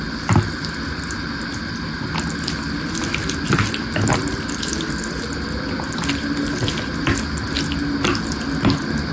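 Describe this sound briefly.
Scattered sharp clicks and light taps, about fifteen at irregular intervals, over a faint steady hum.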